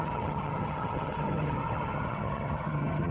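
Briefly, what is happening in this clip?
A car approaching and passing close by on a paved road.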